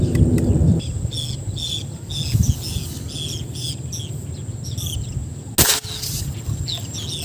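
A fishing gun fires once, a single sharp, loud crack about five and a half seconds in. Birds chirp in the background, and there is low rumbling handling noise at the start.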